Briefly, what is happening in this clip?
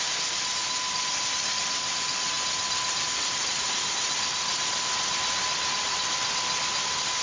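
Akyurek seed gravity separator running with a bean load: a steady, loud rushing noise from its fans and vibrating deck, with a steady high-pitched whine over it.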